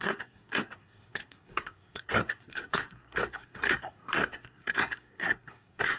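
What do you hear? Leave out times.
Cloth being handled and folded at a tailoring table: a brief rustle.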